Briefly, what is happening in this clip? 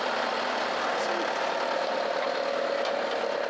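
Motor-vehicle engine idling steadily.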